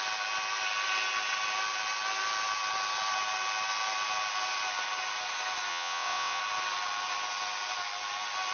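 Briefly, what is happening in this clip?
Murray riding mower running steadily with its blades engaged, cutting grass on newly replaced blade spindles; heard as a steady, high-pitched whine.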